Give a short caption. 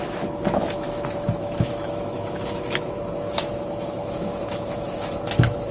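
A steady background hum with a few constant pitched tones, with scattered light clicks and taps from a plastic speaker casing being handled.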